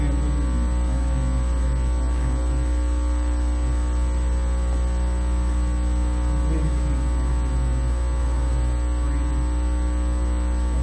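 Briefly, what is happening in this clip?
Steady electrical mains hum with many overtones, unchanging throughout.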